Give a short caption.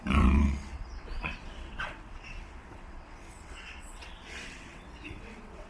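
A farm animal calling with short low sounds.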